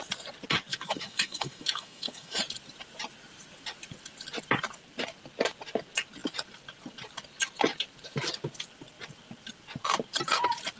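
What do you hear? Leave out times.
Close-up eating sounds: fingers squishing and mixing rice and curry on a steel plate, with wet chewing and lip-smacking. They come as a run of soft clicks and smacks.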